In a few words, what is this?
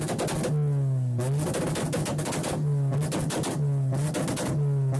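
car engine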